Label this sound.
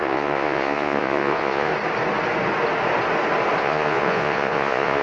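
noise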